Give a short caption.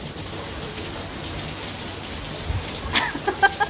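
Steady rain falling, an even hiss of drops on water and hard surfaces.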